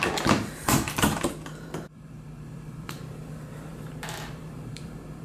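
Clear plastic packaging sleeve crinkling and crackling as a pen is pulled out of it: a dense run of crackles that stops sharply about one and a half seconds in, followed by a few isolated soft clicks of handling.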